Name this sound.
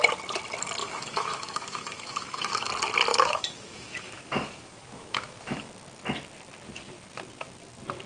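pouring water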